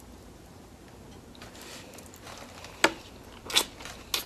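Mouth sounds of biting into and chewing a glazed riblet: faint at first, then three sharp bites in the last two seconds, the first the loudest.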